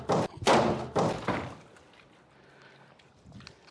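A wooden baseball bat fitted with a metal blade striking a large plastic water jug again and again: a rapid series of loud, heavy thuds in the first second and a half, cracking the jug.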